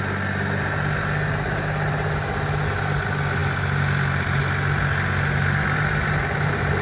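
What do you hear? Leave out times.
Compact tractor with a front-end loader.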